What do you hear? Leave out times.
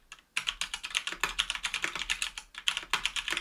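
Fast typing on a KBDfans Tofu60 aluminum-case keyboard with an aluminum plate, stock Everglide Jade Green tactile switches and GMK Jamon keycaps.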